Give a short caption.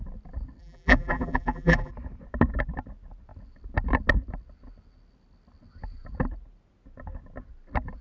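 Bursts of rattling knocks and clatter on a sit-on-top kayak, picked up through the camera fixed to the boat.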